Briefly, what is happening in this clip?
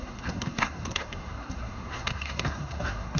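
Bernese Mountain Dog puppy's claws clicking and scuffing on concrete paving slabs as it trots and turns, in scattered, irregular taps.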